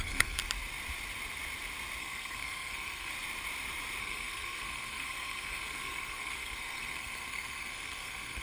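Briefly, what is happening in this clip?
Stream water rushing over rock cascades, a steady hiss.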